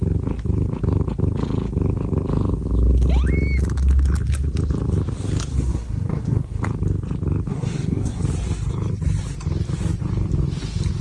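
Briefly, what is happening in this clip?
Tabby-and-white mother cat purring steadily while nursing her day-old kittens.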